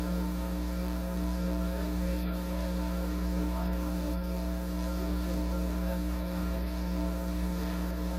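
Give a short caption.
Steady electrical mains hum in the live-stream's sound-system feed: a constant low buzz with many steady overtones that does not change.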